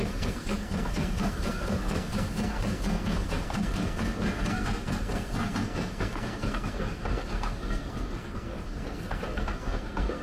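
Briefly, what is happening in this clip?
Steam locomotive working a train, its exhaust chuffing in a steady beat and growing louder as it approaches.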